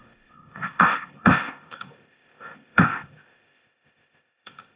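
Sharp clicks in a quiet room: three louder ones within the first three seconds and a few lighter ones near two and near five seconds, with nothing steady between them.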